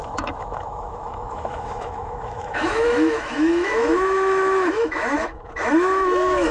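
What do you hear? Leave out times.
Radio-controlled Volvo EC160E excavator model's motors running with a low steady hum.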